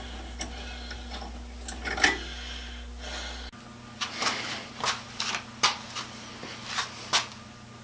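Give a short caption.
Light metallic clicks and rubbing from handling a threaded steel linkage rod and its fittings.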